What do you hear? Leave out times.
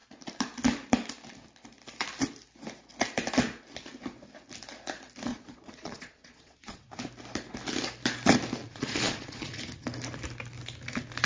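Packing tape being picked at, peeled and torn off a cardboard shipping box, with irregular crackling and rustling of the cardboard flaps, growing busier as the box is opened.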